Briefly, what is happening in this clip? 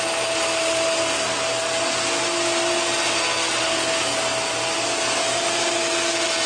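Upright vacuum cleaner running on carpet: a steady motor whine holding one pitch over the rush of suction, swelling and fading a little as it is pushed back and forth.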